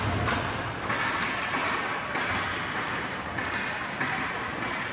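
Ice hockey play in a rink: skate blades scraping the ice in repeated strokes, with knocks and taps of sticks and puck.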